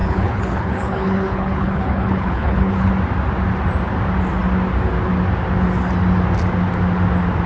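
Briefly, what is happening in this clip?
Steady outdoor background noise with a faint low hum, and scattered faint high bird chirps.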